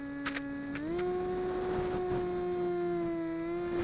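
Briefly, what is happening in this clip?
Motor and propeller of a radio-controlled flying boat sliding on snow, heard from its onboard camera.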